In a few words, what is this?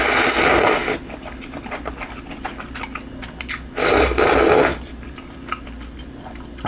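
noodle slurping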